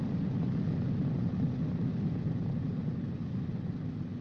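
Boeing B-29 Superfortress's Wright R-3350 radial piston engines running, a steady low drone.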